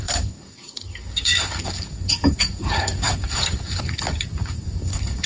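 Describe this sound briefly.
Metal clinks and scrapes of a tin cup and a brass pot being handled.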